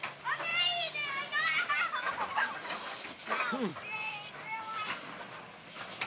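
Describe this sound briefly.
Children's high voices shouting and squealing over one another while riding bumper cars, with scattered knocks between the calls.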